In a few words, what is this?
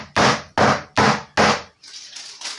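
cake tin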